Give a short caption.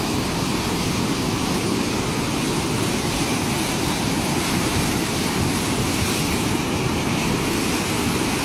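Steady rush of muddy floodwater surging down a dry riverbed as the river's flood front arrives.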